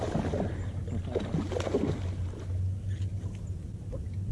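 Hooked bass thrashing and splashing at the water's surface for about two seconds, over a steady low hum.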